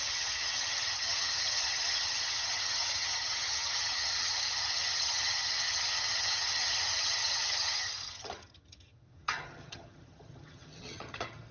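Power ratchet running steadily as it spins out a starter bolt, stopping about eight seconds in. A small click follows.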